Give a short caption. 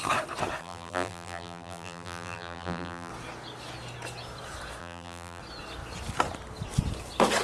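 An English Cocker Spaniel moving about, making scattered short clicks and knocks.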